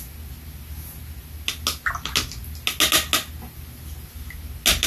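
Light clicks and taps from a paintbrush being handled, in small clusters: a few about two seconds in, a quick run about three seconds in and another near the end.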